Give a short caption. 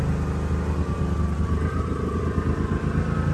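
Side-by-side UTV engine running under load, its pitch rising and falling as it is throttled through deep muddy water, heard from inside the cab.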